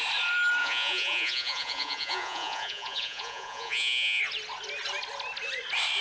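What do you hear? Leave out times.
Rainbow lorikeet chattering, with three loud, harsh screeches.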